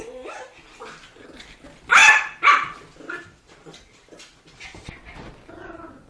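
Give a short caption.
Two dogs at play, a beagle puppy and a Chihuahua–Jack Russell cross.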